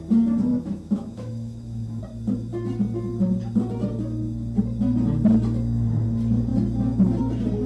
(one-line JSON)
{"title": "Gelegenheiten, rupp et al. am 20.03.2009", "latitude": "52.48", "longitude": "13.44", "altitude": "43", "timezone": "GMT+1"}